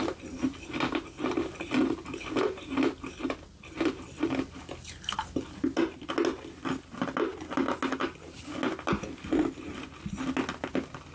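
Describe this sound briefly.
Close-up chewing of a bitten-off piece of a miniature baked clay pot (edible clay).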